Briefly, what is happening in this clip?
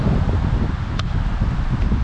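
Wind buffeting the microphone in a steady ragged rumble.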